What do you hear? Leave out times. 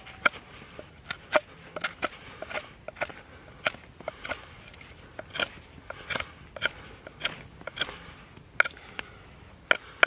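Knife blade carving a piece of wood, shaving chips off to make a point.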